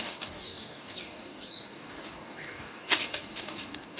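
Dry twigs snapping and dead leaves rustling as kindling is broken and packed into a metal fire pit by hand: two sharp snaps, the second near the end the louder. In between, a few short high bird chirps.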